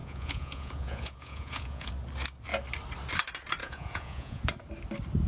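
Ratcheting piston ring compressor being tightened with a hex key, its ratchet clicking in short irregular runs as the band squeezes the piston rings. A few heavier knocks come near the end.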